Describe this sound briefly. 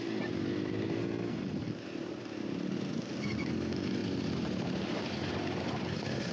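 Motorcycle engine running at low speed, its pitch rising and falling with the throttle.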